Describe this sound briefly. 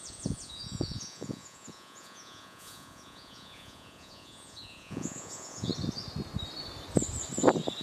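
Several small birds singing and chirping throughout.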